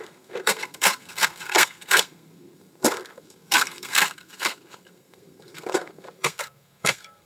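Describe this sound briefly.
Hand digging in stony soil: sharp, irregular knocks and clicks of tools and stones.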